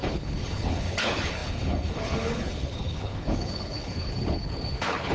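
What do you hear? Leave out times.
Passenger train coaches running over a railway bridge: a steady rumble of wheels on rails, with wheel squeals rising and fading several times.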